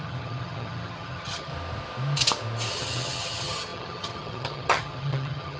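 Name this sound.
tyre valve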